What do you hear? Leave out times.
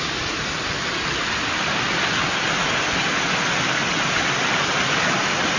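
A small stream cascading over rocks.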